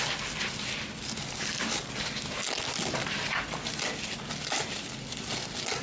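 Crinkling and crackling with a handful of sharp, irregular clicks, the loudest cluster a little past two and a half seconds in.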